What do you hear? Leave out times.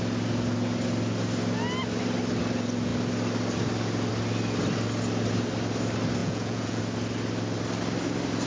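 Motorboat engine running steadily, with water noise around the hull.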